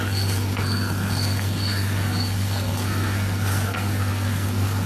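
Tamarind gravy bubbling in a clay pot on high heat: soft pops and patter from the boil at the pot's sides. A faint high chirp repeats about twice a second over a steady low hum.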